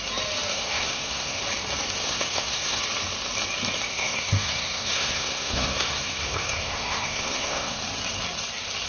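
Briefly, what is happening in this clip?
Steady high hiss of food sizzling over a charcoal grill.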